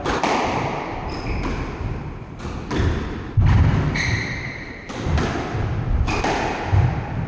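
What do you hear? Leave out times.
Squash rally.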